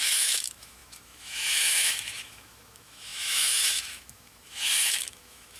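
Clear glass seed beads sliding and pattering down inside a shaker card as it is tilted back and forth: five swishes of beads, each swelling and fading, about every second and a half, the last two shorter.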